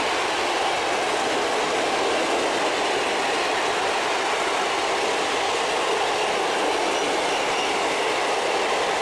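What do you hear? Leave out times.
Freight train hauled by an M62M diesel locomotive approaching.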